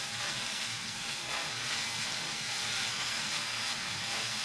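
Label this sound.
frying onions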